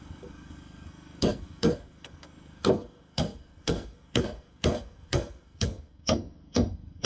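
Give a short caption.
Hammer blows on wooden deck boards.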